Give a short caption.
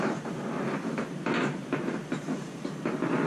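Rummaging by hand among small parts and objects.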